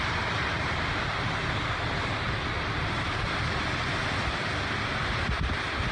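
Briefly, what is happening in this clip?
Steady low drone of a van's engine and road noise heard inside the cab.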